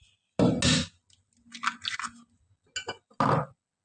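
An egg being cracked against a plastic mixing bowl: a few short knocks and shell crunches, the loudest about a second in.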